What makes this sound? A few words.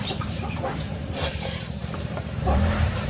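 engine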